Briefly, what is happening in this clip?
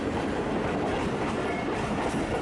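Passenger train passing at close range: a loud, steady rush of wheel and carriage noise with a few sharp clacks of the wheels over the rail joints.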